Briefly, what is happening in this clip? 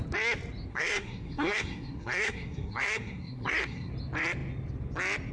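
A duck quacking.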